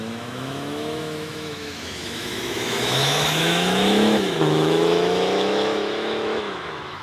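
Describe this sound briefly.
A series of diesel cars accelerating hard away, one clip after another.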